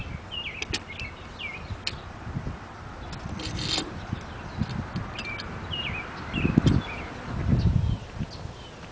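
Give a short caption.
Small birds chirping in the background, with light metal clicks and rubbing as the knife sharpener's guide rod and clamp are handled.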